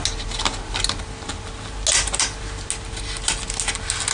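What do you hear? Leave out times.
Irregular small clicks and taps of a plastic spudger working at the ribbon-cable connectors on a Nexus 7 tablet's circuit board as the cables are released, over a faint steady hum.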